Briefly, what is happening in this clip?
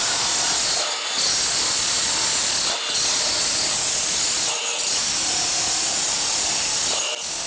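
A few light handling knocks.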